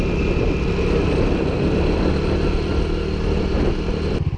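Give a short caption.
Small motorbike engine running while riding, with wind rushing past.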